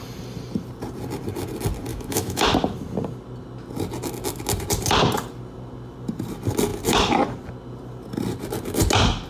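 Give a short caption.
A metal kitchen utensil scraping against a hard surface.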